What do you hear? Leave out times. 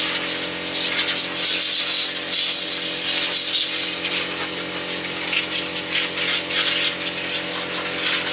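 A steady machine drone at a fixed pitch with overtones, under a hiss with light clattering.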